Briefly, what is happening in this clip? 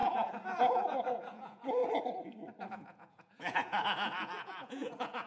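Several men laughing heartily together.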